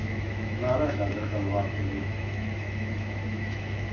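Steady low room hum, with a person's voice speaking briefly in the background about a second in.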